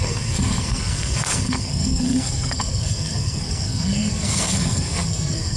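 Forest ambience: a steady high-pitched insect drone over a low rumble, with two short sharp clicks, one about one and a half seconds in and another near five seconds.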